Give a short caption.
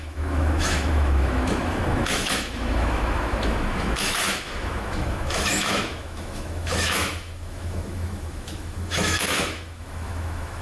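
Hand ratchet tightening small bolts down.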